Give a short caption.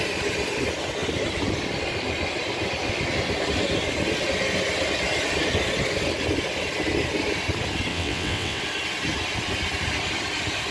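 Electric 36-volt 1970s Club Car golf cart driving along a paved street, its motor, drivetrain and tyres running.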